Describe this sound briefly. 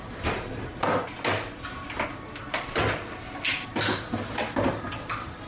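Plastic food containers being taken from a refrigerator and set down on a granite countertop: a string of irregular knocks and clatters.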